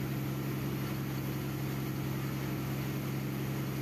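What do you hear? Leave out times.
Large riverboat diesel engines running steadily under way, a constant low drone over a rushing noise of wind and water along the hull.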